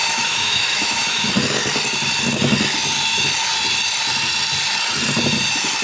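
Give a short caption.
Electric hand mixer running steadily, its twin beaters whisking dry cocoa and flour into the wet mixture in a glass bowl until it turns into smooth chocolate cake batter.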